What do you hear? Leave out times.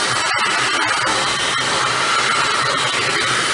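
Handheld heat gun (hot air gun) running steadily on a hot setting, an even rushing blow of air, as it is swept over a 3D-printed model to melt off stringing.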